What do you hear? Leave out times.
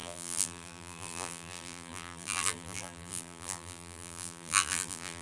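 Live fish flapping and slapping against a wet cast net and the ground as they are picked out of the mesh by hand, in sharp irregular wet slaps.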